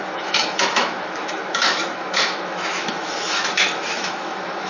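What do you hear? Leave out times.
Metal kitchen tongs clinking and scraping against a toaster oven's rack and metal baking tray as a baked naan is pulled out. The sharp clicks come irregularly, a dozen or so, over a faint steady hum.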